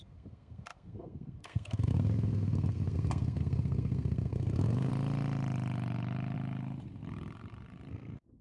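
V-twin cruiser motorcycle engine started about two seconds in and idling with a steady low beat. Near the middle it revs up and pulls away, and the engine sound fades as the bike rides off. A couple of faint clicks come before it starts.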